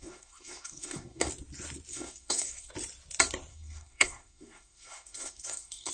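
Steel spatula scraping and tapping against a stainless steel kadai while stirring vermicelli and flattened rice (poha) as they roast. Quick, irregular strokes, about two or three a second.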